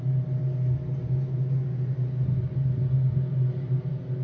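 A steady low hum at one constant pitch, with no other sound standing out.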